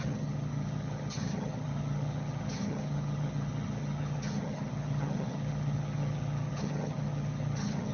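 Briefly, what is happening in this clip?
Pressure washer running steadily as its wand jets water into a bucket of car-wash soap solution, churning it into thick foam.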